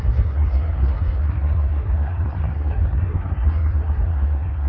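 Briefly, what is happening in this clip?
Jet airliner's twin engines at takeoff power during the takeoff roll: a deep, steady noise that slowly grows fainter and duller as the aircraft accelerates away.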